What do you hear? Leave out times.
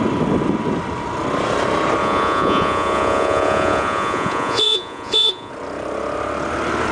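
Motor scooter riding along a road: its small engine running over wind and road noise, the engine note slowly rising and falling with speed.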